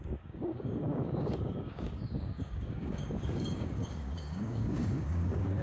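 Riding noise from an electric bike: wind rumbling on the microphone, with tyre and road noise as the bike rolls along.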